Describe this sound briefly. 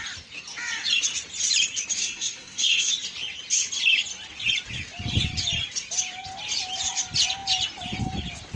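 Budgerigars chirping and chattering without a break, a dense, high flock warble with some lower calls mixed in. Low rumbles, likely handling on the microphone, come and go several times.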